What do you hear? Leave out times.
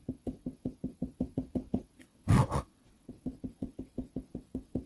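Faber-Castell Polychromos colour pencil shading on hot-press watercolour paper.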